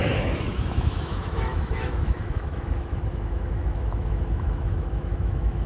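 A car passing on the highway, its tyre and road noise fading away over the first second, followed by a brief distant horn about one and a half seconds in.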